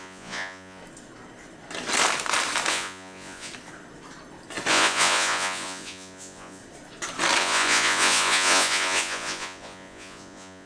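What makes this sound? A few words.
sugar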